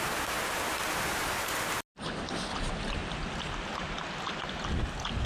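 Steady rushing hiss beside a wood campfire, with a sharp pop at the start, cut off abruptly about two seconds in. Then come quieter scattered light clicks and a few soft thumps as a small dog noses at a stainless steel bowl on the tent floor.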